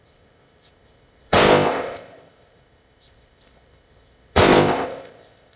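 Two single shots from an Elisco M16 rifle (5.56 mm), about three seconds apart, each fading away over most of a second, with a faint high ping just after each shot.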